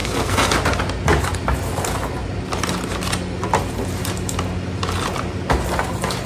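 Dry, light freeze-dried sweet potato pieces clicking and rattling as they are swept together by hand and dropped into a foil Mylar bag, a run of irregular light clicks with one louder knock about a second in.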